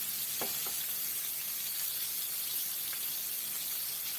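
Coated chicken pieces deep-frying in hot oil in a wok: a steady sizzle, with a couple of sharp pops about half a second to a second in.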